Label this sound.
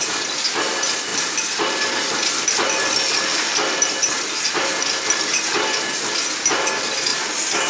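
trimming machine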